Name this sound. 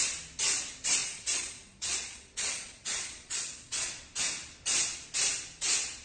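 aerosol spray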